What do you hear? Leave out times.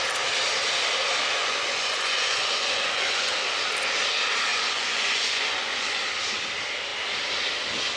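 Airbus A350-900's Rolls-Royce Trent XWB turbofans running at low taxi thrust.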